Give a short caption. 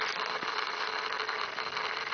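Safari vehicle's engine running steadily, heard from inside the cab, with scattered rattles and knocks.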